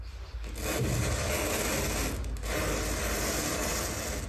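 A row of standing matchsticks catching fire one after another in a chain, match heads flaring in a continuous fizzing hiss. It starts with a sharp flare about a second in and dips briefly near the end.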